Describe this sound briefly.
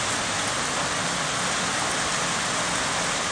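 Steady thunderstorm rain falling, an even hiss that holds at the same level throughout.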